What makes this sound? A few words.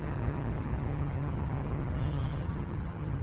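traffic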